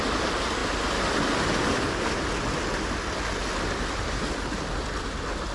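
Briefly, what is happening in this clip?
Small sea waves washing and breaking against the boulders of a rock jetty, with wind rushing over the microphone.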